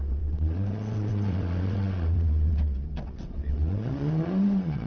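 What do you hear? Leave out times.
Ford Fiesta R2 rally car's engine heard from inside the cabin.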